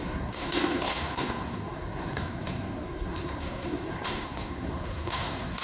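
Close eating sounds of crisp pani puri shells crunching and cracking: a dozen or so short, sharp crackles at irregular intervals, a few louder ones in the second half.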